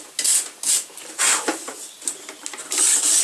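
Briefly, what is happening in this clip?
A brush scrubbing dust off the key contact strips and circuit board of an opened Casio keyboard.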